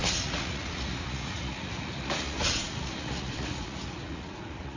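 Rail tank wagons of a freight train rolling past, their wheels clacking over rail joints, with a double clack about two and a half seconds in, over a steady low rumble that fades a little near the end as the last wagon draws away.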